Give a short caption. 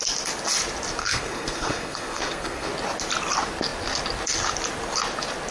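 Close-up eating sounds from cooked prawns and spiny lobster: shells cracking and being peeled by hand, with sucking and chewing, heard as a continuous run of sharp clicks and crunches.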